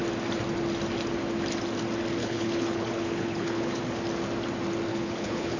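Liquid sloshing and splashing as hands stir calf milk replacer into water in a metal mixing cart, over a steady machine hum.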